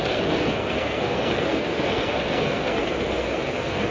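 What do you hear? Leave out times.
Steady rushing wind noise on a bicycle-mounted action camera's microphone while riding, mixed with the noise of passing city traffic.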